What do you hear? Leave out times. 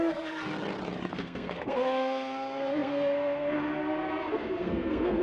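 Sports prototype race car engine revving hard on a hill climb.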